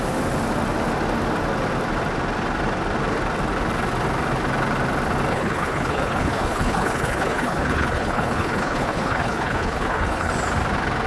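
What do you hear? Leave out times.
Heavy diesel engines of a Scania R580 V8 truck and a Volvo wheel loader running steadily while the loader works beside the truck.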